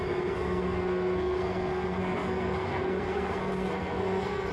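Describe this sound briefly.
Running sound of a Sotetsu 8000 series electric train.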